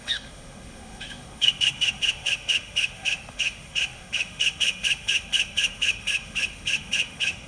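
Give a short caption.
Kingfisher calling.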